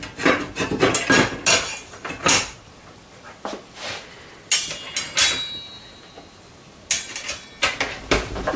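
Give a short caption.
Handling clatter from fitting a saw blade and a wooden throat insert into a table saw: a string of irregular clicks, knocks and rubs.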